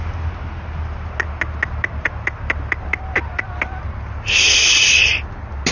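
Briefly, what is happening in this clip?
Pit bull puppies at play with an adult pit bull.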